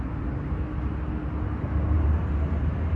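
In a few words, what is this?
vehicle engine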